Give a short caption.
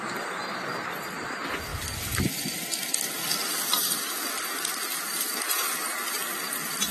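Meat and vegetable skewers grilling over hot charcoal: a faint, steady sizzling hiss with small scattered crackles.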